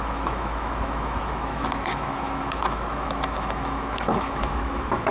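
Scattered light clicks and taps, with a louder knock about five seconds in, from hands handling the camera and the radio, over a steady low electrical hum and hiss.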